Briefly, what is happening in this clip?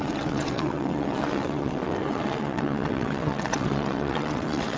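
Steady low drone of a boat engine with wind and water noise.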